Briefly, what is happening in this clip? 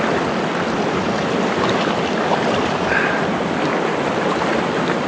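Steady rush of fast river current flowing around the angler, an even wash of moving water.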